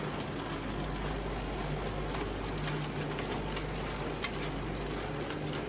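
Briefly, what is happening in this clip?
Vertical form-fill-seal packing machine with a multi-head weigher running: a steady mechanical hum scattered with many light clicks and rattles.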